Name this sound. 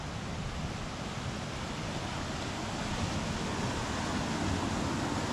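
river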